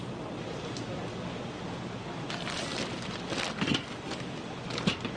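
A steady hiss of background noise, with bursts of rustling and knocking from food being handled at a sundae steamer: one cluster between about two and a half and four seconds in, and another near the end.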